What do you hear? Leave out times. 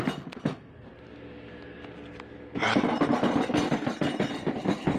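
Small top-load washing machine running with bricks loaded in its drum, the load knocking and rattling rapidly against the tub.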